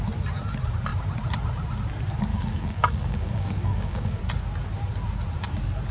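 Outdoor ambience: a steady high-pitched whine and a low rumble, with scattered sharp little clicks and ticks every second or so.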